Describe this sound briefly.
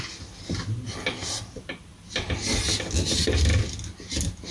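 Hands working a wooden beehive frame held in a wiring jig: light rubbing and small clicks of the wood and wire.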